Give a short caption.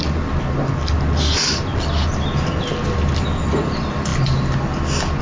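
Eating sounds close to the microphone: chewing and mouth noises with a few short clicks, over a steady low hum.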